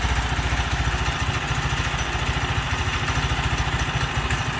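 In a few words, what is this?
small engine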